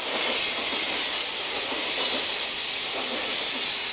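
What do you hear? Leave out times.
Container freight wagons rolling past: a loud, steady hiss of steel wheels on the rails.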